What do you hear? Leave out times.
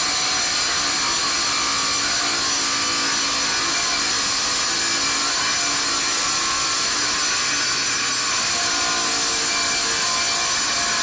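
Small tabletop wet tile saw starting abruptly and running loudly and steadily as its blade cuts through a marble threshold.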